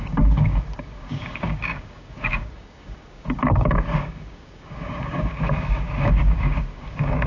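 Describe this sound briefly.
Sea water slapping and sloshing against a kayak's hull, with wind buffeting the microphone, in irregular surges and a few sharp knocks.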